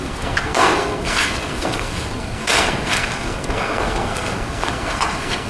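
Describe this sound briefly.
A flag on a stick swished and flapped through the air around a standing horse.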